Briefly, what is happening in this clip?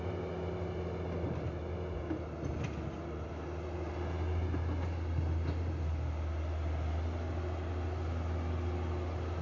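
Huina 1550 remote-control excavator working.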